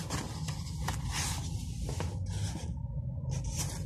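Pages of a storybook being handled and turned: paper rustling and rubbing in short bursts, with a couple of light taps, about a second in and near the end.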